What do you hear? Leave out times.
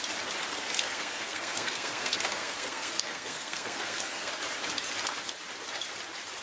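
Steady heavy rain falling on concrete and an old rusty metal gate: a dense hiss of rain with sharp single drops ticking through it.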